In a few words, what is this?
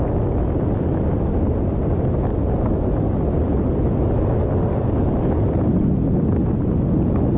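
wind noise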